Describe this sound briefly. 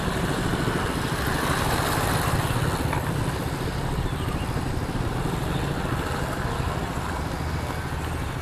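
Small motorcycle engine running as the bike is ridden around a tight cone course.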